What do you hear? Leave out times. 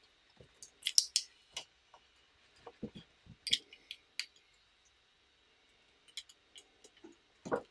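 Plastic LEGO bricks clicking and tapping as they are handled and pressed together: scattered small clicks, with a few sharper snaps spread through.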